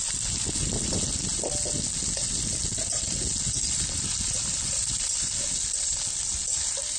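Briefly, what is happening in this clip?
Sliced onions, garlic, ginger and green chillies sizzling in hot oil in a metal kadai as they are stir-fried, with a steady hiss and a metal spatula scraping and clicking against the pan.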